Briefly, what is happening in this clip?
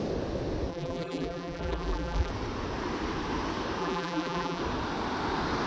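Surf washing and breaking on a sandy beach, a steady noise, with wind rumbling on the microphone.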